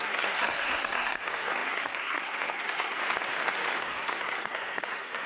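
Audience applauding, starting suddenly and thinning out near the end.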